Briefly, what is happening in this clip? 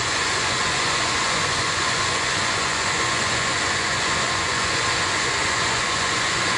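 Holman boiler's oil burner firing heavy oil: a loud, steady rush of burner fan and flame, with a few steady high tones.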